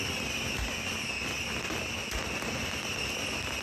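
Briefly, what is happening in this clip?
Fireworks going off without a break: a dense crackle of many small explosions with scattered sharper bangs.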